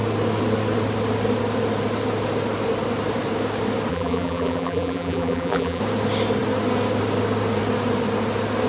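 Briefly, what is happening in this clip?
A honeybee swarm buzzing steadily as the bees fly around the tree limb they keep coming back to, which the beekeeper takes as a sign the queen was not caught.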